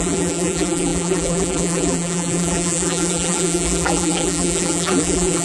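Sliced onions sizzling and crackling in hot oil in a non-stick karahi, with a wooden spatula stirring and scraping them a few times in the second half.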